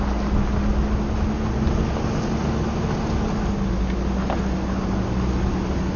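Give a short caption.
A vehicle engine running with a steady hum over a low rumble, with wind buffeting the microphone.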